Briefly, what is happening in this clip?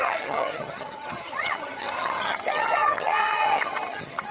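Several people shouting and calling out at once from the sidelines of a soccer game, their voices raised and overlapping.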